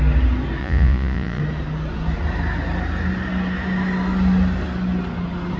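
Go-karts running around an indoor track: a continuous motor drone whose pitch rises and falls with the throttle, with a faint steady high whine.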